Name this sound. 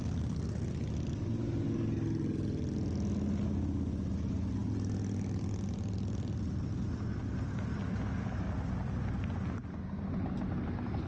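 motorcycle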